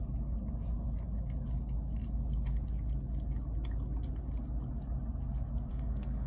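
Domestic cat eating wet food from a plate close by: a run of small, irregular wet clicks and smacks of chewing and lapping, over a steady low hum.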